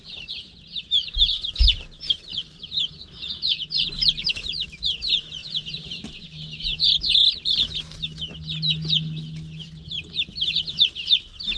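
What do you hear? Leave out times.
A brood of baby chicks peeping.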